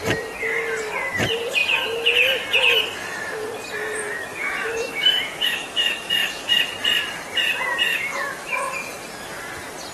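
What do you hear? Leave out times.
Wild birds calling: many scattered chirps and short whistled calls.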